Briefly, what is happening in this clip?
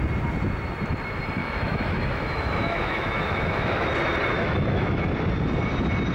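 Twin-engine jet airliner on low approach.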